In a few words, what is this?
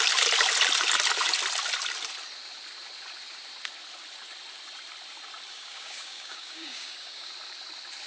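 stream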